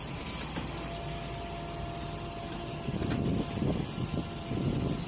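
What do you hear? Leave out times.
Kobelco hydraulic excavator running as its bucket works at the top of a concrete water tank.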